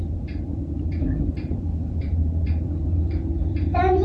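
Steady low hum of a compact tractor's engine as it plows snow, with a light, regular ticking about twice a second over it.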